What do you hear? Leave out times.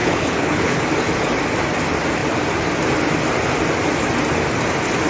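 Heavy rain pouring steadily onto a flooded paved courtyard, an even hiss of drops splashing into standing water.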